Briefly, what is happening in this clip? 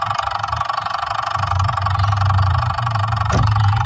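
Steady high background hum with a low uneven hum beneath it, and a few light clicks.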